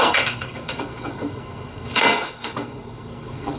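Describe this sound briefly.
Sharp cracks and pops of fiberglass mold halves coming unstuck as they are pried apart at the flange seam.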